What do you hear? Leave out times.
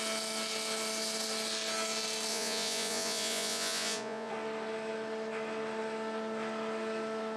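Kity 637 planer-thicknesser running with a steady motor hum, a hissing cutting noise over it as a wooden strip goes through.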